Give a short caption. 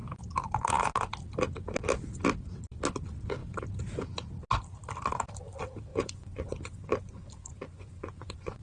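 Close-up crunching and chewing of a chunk of chalk coated in grey paste: irregular sharp crunches between quieter chewing.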